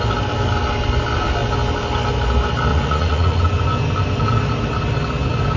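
Refrigeration vacuum pump running steadily, with a low hum and a few steady tones, evacuating a new air-conditioning system's refrigerant circuit to a deep vacuum of about 109 microns.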